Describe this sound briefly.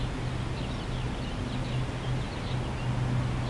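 Outdoor background noise: a steady low hum with faint short chirps, typical of birds in the background.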